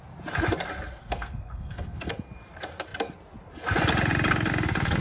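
TOGO Power GG1000 two-stroke gas generator being pull-started. Its recoil starter gives a few short rattles and knocks, then about four seconds in the engine catches and keeps running steadily, much louder.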